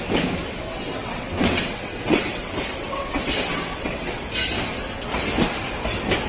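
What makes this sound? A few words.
passenger train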